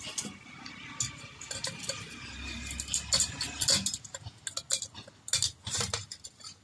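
Glass chimney of an antique kerosene table lamp clinking against the brass burner gallery as it is set in place: a series of sharp clicks and taps, loudest about three and a half seconds in.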